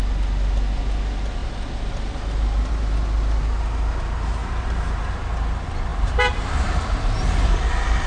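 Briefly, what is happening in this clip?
Steady low engine and road rumble inside the cabin of a Toyota towing a caravan.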